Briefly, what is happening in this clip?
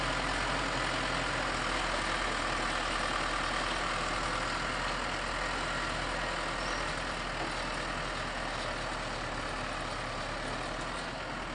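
Tractor diesel engine working on a silage pit: a steady loud drone.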